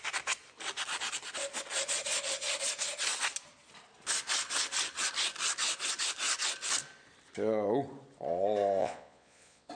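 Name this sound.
sanding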